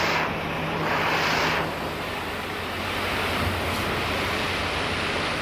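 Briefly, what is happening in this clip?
Engine running steadily under a loud rushing noise.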